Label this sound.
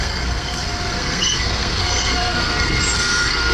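bus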